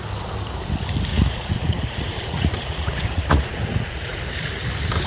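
Water rushing and lapping along a sailboat's hull under sail, with gusty wind buffeting the microphone.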